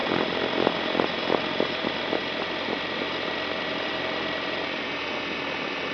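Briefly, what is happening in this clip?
Quadcopter drone's electric motors and propellers whining steadily, heard through a camera mounted on the drone.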